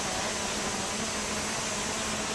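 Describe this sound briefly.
Gaerte 166-cubic-inch inline midget racing engine at race speed, its pitch rising and falling through the laps.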